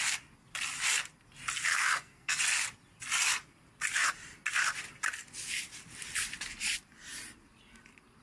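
Wet ready-mix cement plaster being scraped and spread over a crack in a concrete surface: about a dozen short scraping strokes, roughly two a second, that stop near the end.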